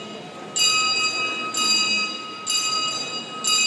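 A bell rung during the Orthodox Easter Resurrection service, struck about once a second with four strokes, each ringing on into the next.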